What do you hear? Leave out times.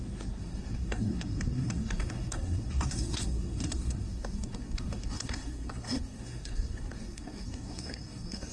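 Scattered clicks and light taps from a screwdriver and the plastic housing of a Preethi steam iron as it is screwed back together, over a low steady rumble.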